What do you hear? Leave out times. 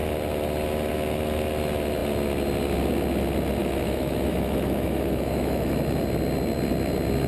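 Paramotor engine and propeller running steadily in flight, with a rush of air.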